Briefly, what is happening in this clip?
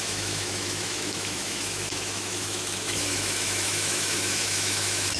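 Onions and garlic sizzling steadily in butter in a stainless steel pot, with a few sharp knocks as raw chicken pieces are set into the pan.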